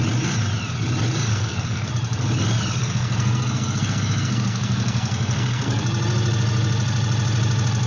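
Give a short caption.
1981 Yamaha XV750 Special's air-cooled V-twin engine running steadily at idle.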